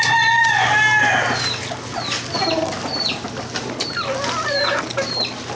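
A rooster crowing once near the start: one long call of about a second and a half that falls away at the end, followed by fainter, shorter fowl calls. A small bird chirps repeatedly in the background.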